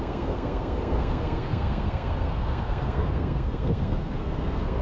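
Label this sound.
wind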